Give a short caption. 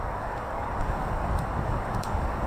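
Small twig fire in a titanium wood stove, freshly lit with wood wool, giving sparse sharp crackles and pops over a steady rushing hiss of background noise.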